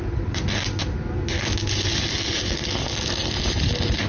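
Stick-welding arc from a 200 A IGBT inverter welder: a few sharp clicks as the electrode is struck on the steel, then the arc catches about one and a half seconds in and crackles steadily, dropping out briefly near the end.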